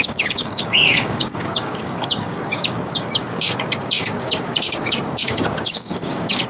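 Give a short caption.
Broad-tailed hummingbird: a high, shrill, steady trill of the male's wings, fading in and out with short breaks, with many quick sharp chip notes over it.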